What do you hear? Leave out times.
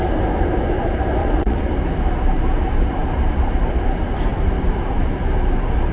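Running noise inside a Hankyu Kyo-train Garaku commuter train car: a steady low rumble of the train under way.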